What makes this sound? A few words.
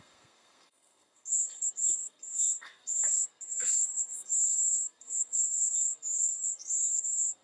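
wren nestling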